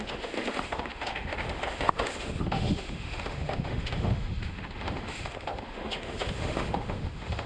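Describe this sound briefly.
Mountain bike ridden down rough dirt singletrack: tyres rolling over dirt and roots with frequent rattles and knocks from the bike, under steady wind rumble on the camera microphone.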